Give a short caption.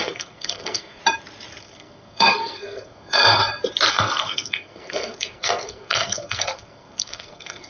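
Metal spoon stirring and scraping through sliced onions and a thick batter in a ceramic bowl, with irregular sharp clinks of the spoon against the bowl's side.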